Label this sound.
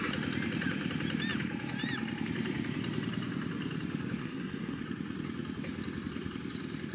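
engine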